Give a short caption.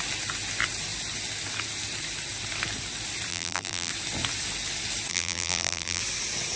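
Meat skewers sizzling on a grill.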